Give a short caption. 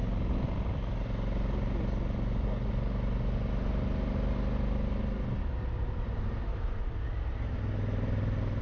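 Honda CRF1100L Africa Twin's 1084 cc parallel-twin engine running while the motorcycle is ridden, over steady wind and road noise.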